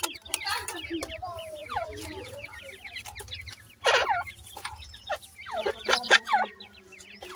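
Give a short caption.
Francolin hen clucking softly to her chicks, with the chicks' many short, high, falling peeps throughout.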